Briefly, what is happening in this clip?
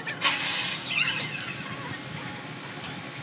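A handheld power tool runs in several short bursts, spinning up and down, among workshop clatter.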